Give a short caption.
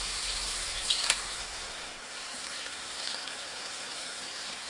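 Potato fries frying in shallow oil in a pan over a campfire: a steady sizzle with fine crackling.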